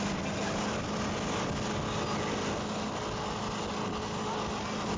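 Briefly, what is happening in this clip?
Motorboat engine running steadily while towing, over wind and water noise.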